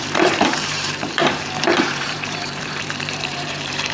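Wooden spatula stirring greens in a metal pot, knocking against the pot four times in the first two seconds. Under it and after it, the watery greens simmer with a steady hiss.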